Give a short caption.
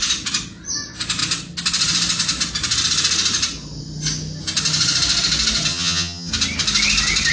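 Eurasian tree sparrows giving their agitated fighting chatter.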